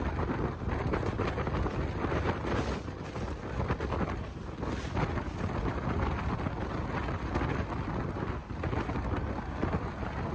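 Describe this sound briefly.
Wind noise on a microphone held out of a moving Indian Railways passenger coach, over the steady running noise of the train on the track.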